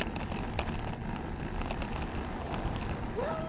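Wind rushing over the microphone of a camera on a moving road bicycle, with road rumble and a few sharp knocks from bumps. Near the end a dog starts barking, short barks that rise and fall in pitch.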